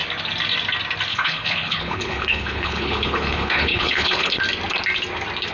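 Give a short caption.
Kitchen handling sounds while tilapia is dredged in breading mix: scattered clicks and knocks over a steady hiss.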